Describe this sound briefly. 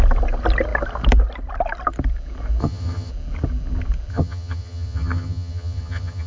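Underwater water noise picked up by a submerged camera: a steady low rumble of moving water with scattered small clicks and knocks.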